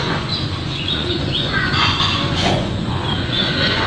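Scattered short, high chirps of small wild animals over a steady low background rumble.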